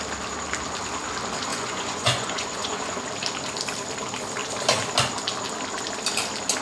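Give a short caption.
Chicken hang lay curry simmering in a wok, bubbling and sizzling steadily with scattered small pops.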